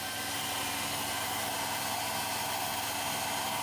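An ignition test rig running steadily at speed, spinning a Kawasaki KH400 ignition back plate with its pickups: an even whirring hum with a faint high whine.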